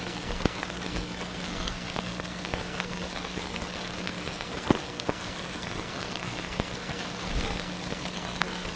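Surface noise of an old film soundtrack: steady hiss and crackle over a low hum, with scattered clicks and pops, the loudest about four and a half seconds in.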